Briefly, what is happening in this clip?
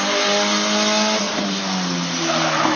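A race car's engine approaching under acceleration, getting louder throughout.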